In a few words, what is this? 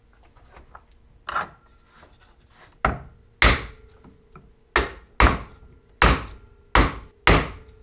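mallet and chisel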